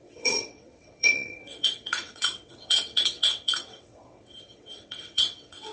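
Small china coffee cup clinking as powdered sugar is measured out with it: a rapid, uneven run of light knocks, each with a short ring.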